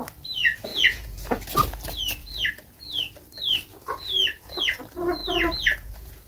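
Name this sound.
chicken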